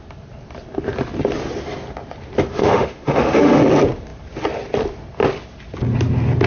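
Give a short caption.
Hand saddle-stitching leather: needles pushed through the stitching holes and thread drawn tight through the leather in a run of short scraping, rasping pulls.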